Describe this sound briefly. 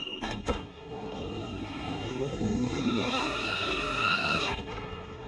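FPV racing quad's brushless motors and 5-inch tri-blade props whining, heard from the onboard camera, with wind rushing over the microphone.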